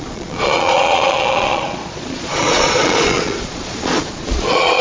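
A man breathing slowly and deeply through an open mouth: three faint breaths, each about a second long, with short pauses between them.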